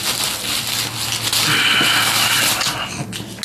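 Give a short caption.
Paper rustling and crinkling close to the microphone.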